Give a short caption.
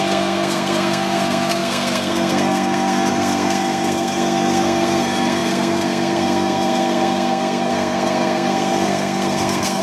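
Leaf chopper-grinder machine running steadily at constant speed, shredding leaves.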